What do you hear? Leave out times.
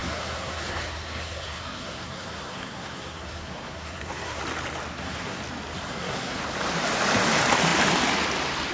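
Small sea waves washing in over rocks and pebbles, the wash swelling and falling back several times.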